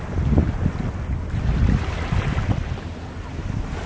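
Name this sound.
wind and waves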